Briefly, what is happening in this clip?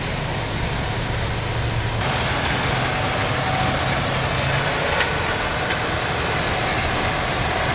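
Harvest machinery running in a corn field: a Fendt tractor pulling a tracked grain cart, and a combine harvesting corn. A steady engine drone throughout, changing abruptly several times where the shots change.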